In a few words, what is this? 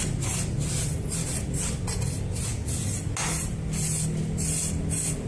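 scratching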